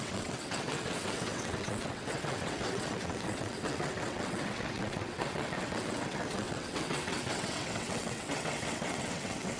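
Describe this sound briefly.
Freight train of coal hopper cars rolling past close by: a loud, steady rumble and rattle of steel wheels on rail, with a running clickety-clack from the wheels.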